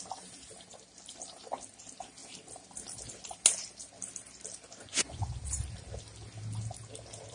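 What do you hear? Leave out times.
Metal kitchenware on a kadai of thin curry gravy: a steel lid lifted off, sharp clinks of metal against the pan, and the gravy sloshing as masala is scraped in and stirred with a spoon.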